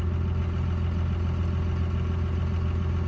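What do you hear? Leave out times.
Combine harvester's diesel engine running steadily, a loud constant low drone with a few faint ticks.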